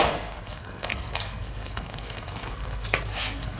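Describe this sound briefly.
A series of sharp, irregular knocks from ceremonial drill movements during a guard mounting.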